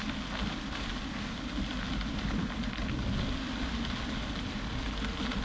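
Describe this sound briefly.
Wind buffeting the microphone: a steady low rumble with a gritty hiss above it.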